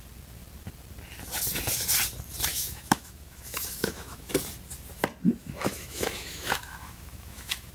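Cardboard and paper packaging being handled and opened: a string of short rustles, scrapes and light clicks as the box is turned over and its inner tray uncovered.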